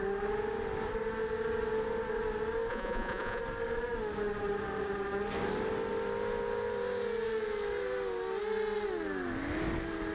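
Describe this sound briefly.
Electric motors and propellers of a Graupner Alpha 250 racing quadcopter whining, heard from its onboard camera.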